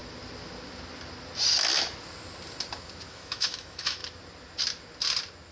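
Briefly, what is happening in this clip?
Small metal screws and parts clinking and rattling as a hand picks through a tray of hardware: a scattered run of short clicks.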